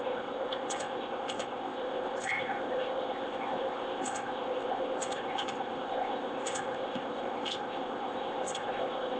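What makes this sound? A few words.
mouse click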